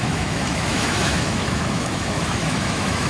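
Small river waves lapping and breaking in the shallows, with wind buffeting the microphone as a steady low rumble.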